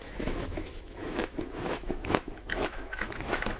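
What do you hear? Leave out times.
Close-miked crunching of frozen shaved ice coated in matcha and milk powder, bitten and chewed in a continuous run of crisp cracks.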